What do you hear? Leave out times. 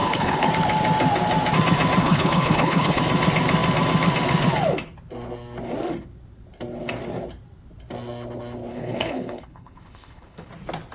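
Brother SM2700 sewing machine stitching a decorative stitch on cotton fabric. The motor whine rises as it starts.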